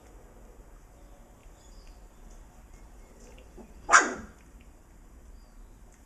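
A puppy barks once, a single short bark about three and a half seconds in.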